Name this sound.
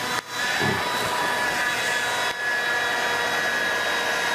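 leaf blower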